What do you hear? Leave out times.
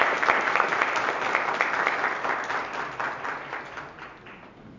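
Audience applauding.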